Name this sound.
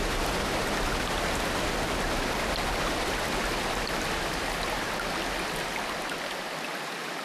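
waterfall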